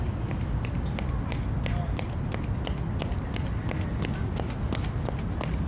大安森林公園, 大安區 Taipei City - Night in the park
in the Park, Traffic noise
Zoom H2n MS+XY